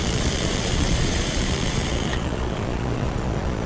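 Coil of a Velocity rebuildable dripping atomizer (a 0.12-ohm twisted 26-gauge coil fired at 42 watts) sizzling with a steady high hiss during a long draw, cutting off about two and a half seconds in.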